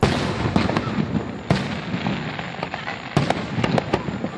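Aerial fireworks shells bursting in rapid succession: a loud bang about a quarter second in, then a run of sharp cracks and booms, several close together near the end.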